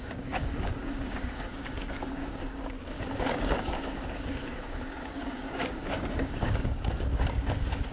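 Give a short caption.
Mountain bike rolling down a dry dirt singletrack: tyres on dirt and gravel with the bike rattling and knocking over bumps and brush brushing past, under steady wind on the microphone.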